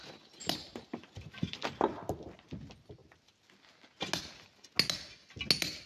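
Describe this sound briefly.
Small hand hammers striking steel chisels and rock as miners break up boulders.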